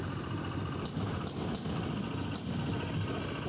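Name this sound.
tractor engine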